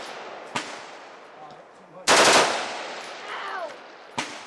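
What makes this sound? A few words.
rifle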